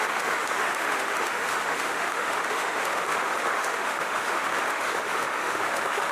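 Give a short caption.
Audience applauding in an auditorium.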